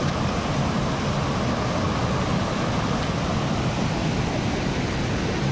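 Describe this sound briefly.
Small waterfall cascades: water spilling over rock ledges and a low stone weir into a pool, a steady, even rush of falling water.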